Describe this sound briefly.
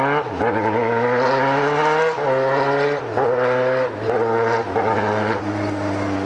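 Yamaha XJ6's 600 cc inline-four engine pulling away.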